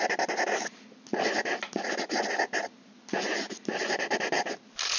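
Pen scratching across paper in strokes of about a second with short breaks between, a handwriting sound for a title written out in cursive. Near the end a different, brighter rustling sound starts.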